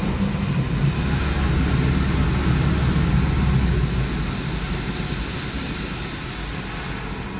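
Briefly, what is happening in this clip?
Muffled rumble and hiss of automatic car wash machinery and water, heard from inside the car's cabin.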